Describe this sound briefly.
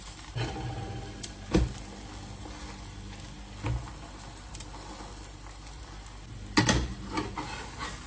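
Beaten-egg omelette sizzling faintly in a nonstick frying pan while a spatula scrapes and taps against the pan, with a handful of sharp knocks spread through.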